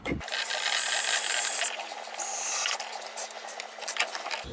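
DeWalt cordless drill drilling out a rivet: it runs for about a second and a half, then again briefly, followed by a few light clicks.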